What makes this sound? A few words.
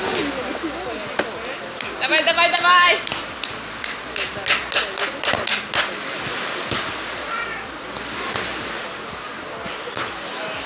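volleyball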